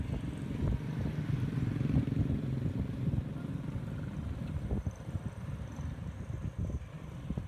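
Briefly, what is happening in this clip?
Road traffic heard from a moving bicycle.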